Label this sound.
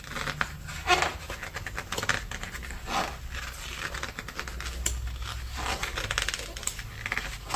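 book pages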